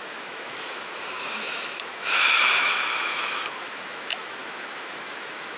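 A cast with a Shimano Metanium baitcasting reel: a rising swish and a click, then the spool whirring for about a second and a half and fading, and a sharp click about two seconds later. A small waterfall rushes steadily behind it.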